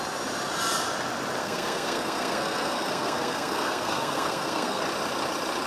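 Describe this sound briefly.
Busy city street ambience: steady traffic noise under the murmur of passing people's voices.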